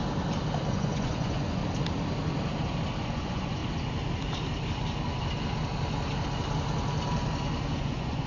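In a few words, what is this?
truck engine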